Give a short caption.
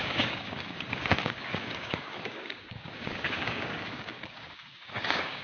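Dry leaves, twigs and brush rustling and crackling as a hand pushes through undergrowth to pick up a shot bird.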